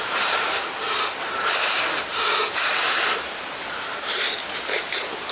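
A person slurping noodles off chopsticks in a series of short airy slurps, the longest about three seconds in, with a few small clicks near the end.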